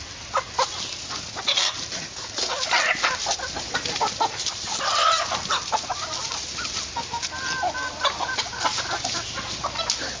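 A flock of domestic chickens clucking, many birds calling at once in a dense, continuous stream of short calls.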